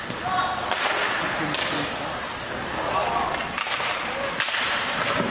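Live ice hockey play: skates scraping the ice under a few sharp cracks of stick and puck, with brief shouts from players and spectators.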